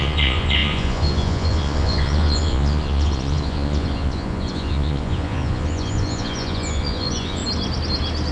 jindrisska 18. inner yard
In the inner yard at Jindřišská street sings a nightingale, though just from the speakers placed in the passage. The yard is hosting the flower shop.